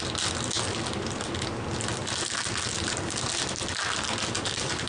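Foil wrapper of a trading-card pack crinkling and tearing as it is opened by hand, a run of faint sharp crackles with a louder one about four seconds in, as the cards are drawn out.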